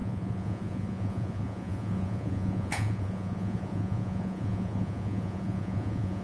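Laboratory fume hood's extraction fan running with a steady hum. A single sharp click about two and a half seconds in.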